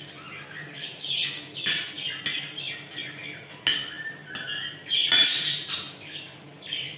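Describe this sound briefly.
Spoon and fork clinking and scraping on ceramic plates and bowls while eating, with a pet bird chirping over and over in its cage.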